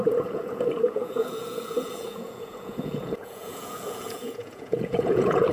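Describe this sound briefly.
Scuba diver breathing through a regulator, heard underwater through the camera housing.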